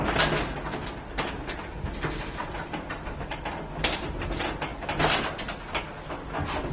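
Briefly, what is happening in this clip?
Old Hansen & Bjørnerød traction elevator car travelling in its shaft: a low steady hum under repeated clicks and rattles.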